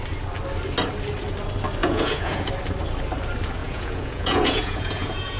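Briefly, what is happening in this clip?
A metal spoon stirring boiled eggs and potatoes in masala in a frying pan, over a soft steady sizzle of the cooking oil. A few sharp clinks of the spoon against the pan stand out.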